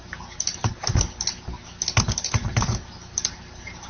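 Computer keyboard typing in two short flurries of keystrokes, then a single click near the end.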